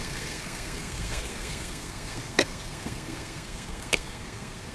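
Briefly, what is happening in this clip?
Footsteps walking down a rocky stone-step trail, with a few sharp clicks of boots on stone over a steady rushing background noise.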